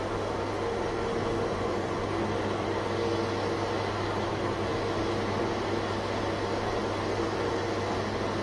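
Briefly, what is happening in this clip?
Manual metal lathe running, its motor and gearing giving a steady hum with a few constant tones while the chuck spins a metal workpiece against the turning tool.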